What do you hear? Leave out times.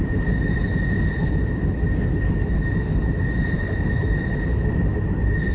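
Passenger train's steel wheels squealing against the rails on a curve, over the steady rumble of the rolling train.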